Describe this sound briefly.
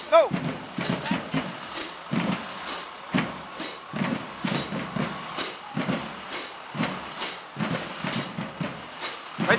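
A marching band's drumline keeping a steady walking cadence.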